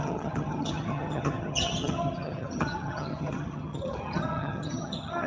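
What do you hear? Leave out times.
A basketball bouncing on a hardwood gym floor, in irregular knocks, with short high sneaker squeaks as players cut. Under it runs a steady murmur of indistinct crowd voices, echoing in the large gym.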